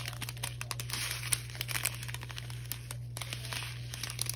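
Strip of small sealed plastic bags of diamond-painting drills crinkling and crackling as it is handled.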